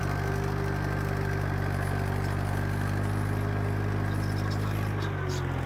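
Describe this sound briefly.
County Super 4 tractor's four-cylinder diesel engine running at a steady pitch under load while pulling a plough, heard from the driver's seat close to the upright exhaust stack.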